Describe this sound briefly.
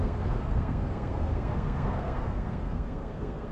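Van driving slowly, heard from inside the cab: a steady low rumble of engine and tyre noise on the road.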